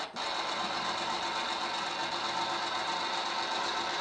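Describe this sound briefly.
Sound-decoder diesel engine of an HO-scale X 5800 railcar model, played through the model's small speaker as it runs.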